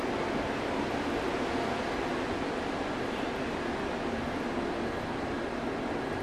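Indian Railways passenger train, the Ranikhet Express, running on the track: a steady, unbroken running noise of wheels and coaches.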